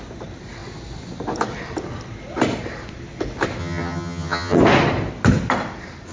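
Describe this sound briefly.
Workshop handling noise: scattered knocks and metal clinks of clamps and wood being handled on a work table.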